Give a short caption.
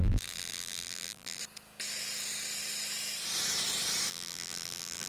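Sandblasting: compressed air and abrasive grit hissing steadily from a blast nozzle onto steel plate.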